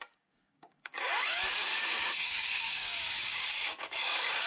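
A few light clicks, then a cordless circular saw starts up about a second in and cuts through a wooden board, its motor pitch rising as it spins up. The saw cuts out briefly near the end and starts again.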